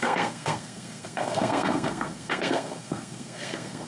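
Handling noise from small plastic craft items: a few light clicks and taps, with a short stretch of soft rustling in the middle, as a loom hook and rubber bands are handled.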